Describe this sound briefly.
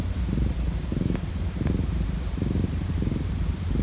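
Domestic calico cat purring faintly while dozing, the low purr swelling and fading in even pulses.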